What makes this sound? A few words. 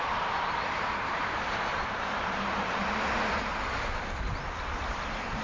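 jet airliner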